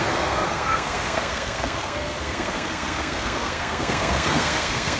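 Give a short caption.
Small waves lapping and washing up onto a sandy shore, swelling and easing as each one comes in, with wind buffeting the microphone.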